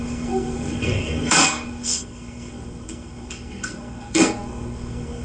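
Two sharp clicks of a wall light switch and a 15 A miniature circuit breaker being flipped, about three seconds apart, the first the louder, over a faint low hum.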